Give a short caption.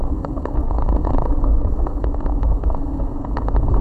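Car driving along a town road, heard from inside the cabin: a steady rumble of tyres and engine with a low hum, broken by frequent irregular knocks and rattles.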